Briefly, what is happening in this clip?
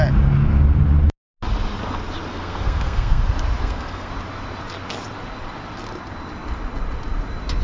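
Roadside traffic noise from cars passing on a street, with wind rumbling on the microphone.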